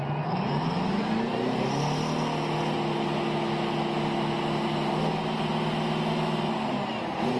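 Well-servicing pulling unit's engine revs up about one and a half seconds in and runs at high speed for several seconds while the rig hoists a joint of tubing from the well, then drops back just before the end.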